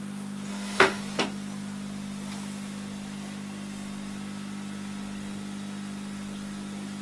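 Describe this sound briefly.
Steady low hum of running aquarium equipment.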